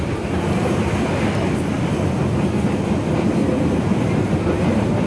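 Steady rumble of a moving passenger train heard from inside a business-class coach: wheels on the rails and the running noise of the carriage.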